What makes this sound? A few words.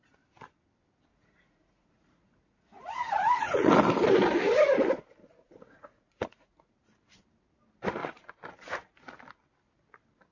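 tent zipper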